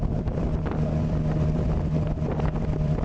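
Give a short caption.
Outboard motor running steadily at cruising speed, pushing an inflatable boat along, with wind buffeting the microphone.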